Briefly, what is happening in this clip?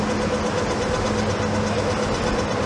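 Steady mechanical drone: a constant low hum with a higher steady tone above it, over an even rumble.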